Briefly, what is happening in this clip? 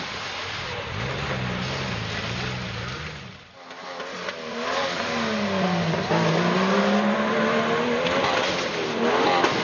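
Jeep engines revving hard through a mud pit.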